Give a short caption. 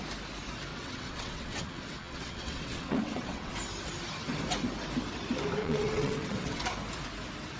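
Mushroom sawdust bag-filling and sealing machine running.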